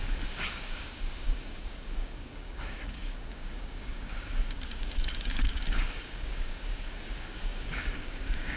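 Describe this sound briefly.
Penn Senator 12/0 fishing reel clicking and ticking under load as a hooked shark pulls on the line.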